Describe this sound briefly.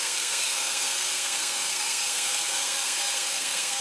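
Band sawmill blade cutting lengthwise through a teak log, a steady hissing rasp of the saw in the wood.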